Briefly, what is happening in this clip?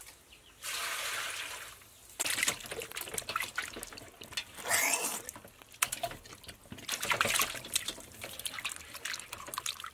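Water poured from a plastic scoop over a whole raw chicken into a metal basin, with splashing and sloshing as the bird is rubbed and rinsed by hand.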